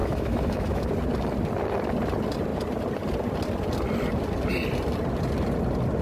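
A vehicle driving along a road: a steady rumble of engine, tyres and wind noise.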